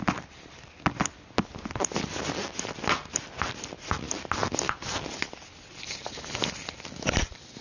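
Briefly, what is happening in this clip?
Metal tweezers clicking and picking close to the microphone in many irregular sharp ticks, mimicking the plucking of stray eyebrow hairs.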